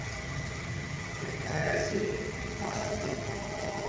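A steady low hum of a hall's sound system and fans, with a thin constant tone above it. Faint voices come in around the middle and again near the end.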